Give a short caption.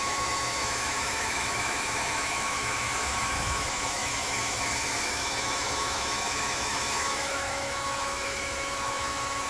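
Hand-held blow dryer running steadily: a rush of air over a constant motor whine.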